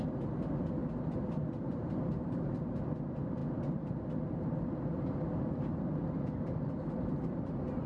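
Steady roar of an airliner's jet engines and rushing air heard inside the cabin during the climb, with a steady hum running through it and faint light ticks.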